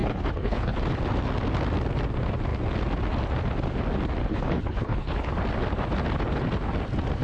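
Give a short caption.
Wind buffeting the microphone of a camera on a motorcycle riding at about 60 km/h: a loud, steady rush, heaviest in the low end.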